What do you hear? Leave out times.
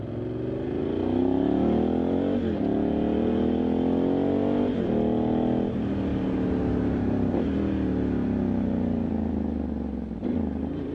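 Ducati Multistrada 1100S's air-cooled L-twin engine under way, revving up through the gears with the pitch climbing and dropping at each upshift.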